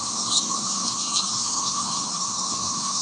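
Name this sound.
goldfinch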